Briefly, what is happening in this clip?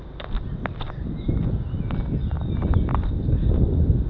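Wind buffeting a small action camera's microphone, a low rumble that swells and fades.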